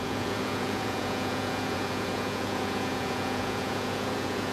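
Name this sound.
machinery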